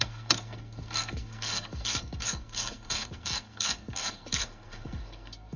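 3/8-inch-drive ratchet on a long extension with an 8 mm socket, clicking rapidly as it works an 8 mm bolt loose. The clicks come at about three a second for some four seconds, then stop.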